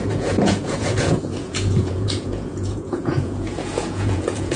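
Close-miked chewing and mouth sounds from eating roast pork knuckle (lechon pata), with scattered short crunchy clicks, the sharpest about half a second in and another just before the end, over a low steady hum.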